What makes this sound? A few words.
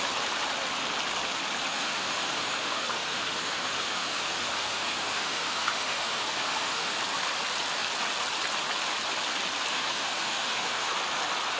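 fountain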